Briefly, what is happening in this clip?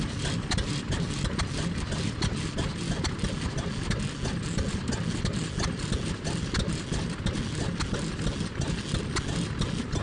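OTORI 3 hp single-cylinder stationary engine from around 1940 running steadily, exhausting through a very small muffler with an even, sharp beat of firing strokes.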